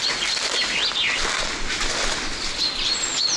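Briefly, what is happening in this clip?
Dry leaf litter crunching and rustling underfoot as people walk through the forest. Birds call over it.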